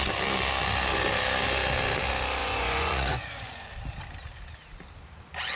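Electric fillet knife running steadily as it cuts through a tilapia fillet. A little over three seconds in it is switched off and winds down with a falling whine, then starts up again near the end.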